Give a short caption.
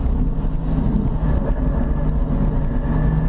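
Car engine heard from inside the cabin while lapping a road course. Its pitch climbs under acceleration and falls away several times, over steady road and wind noise.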